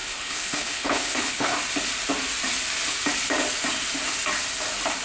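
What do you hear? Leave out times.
Steel spoon stirring spice powders into a thick onion-tomato masala paste frying in oil in a coated kadhai.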